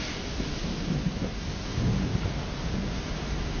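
Wind buffeting the microphone in a steady low rumble, over the wash of breaking surf.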